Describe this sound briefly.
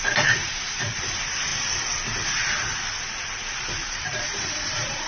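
Steel spoon stirring chopped salted raw mango in a terracotta clay pot, clicking and scraping against the pot a dozen or so times. Under it the mango's brine sizzles in the hot spiced oil, a steady hiss that slowly dies down.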